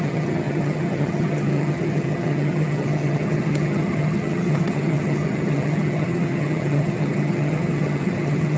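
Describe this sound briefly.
Steady cabin noise inside a Boeing 747 on its descent to land: a low, even drone of its four turbofan engines and the rushing air along the fuselage, with a faint steady whine above it.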